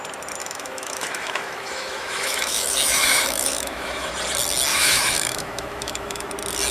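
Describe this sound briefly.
Spinning reel being cranked.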